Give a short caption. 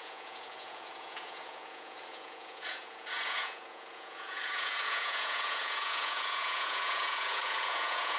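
Electric bench sander sanding a long wooden strip, a steady rasping grind over the motor.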